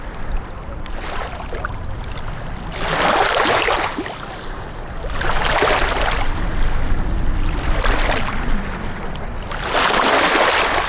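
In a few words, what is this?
lake waves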